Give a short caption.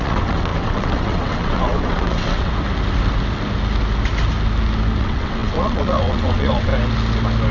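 Inside a double-decker bus.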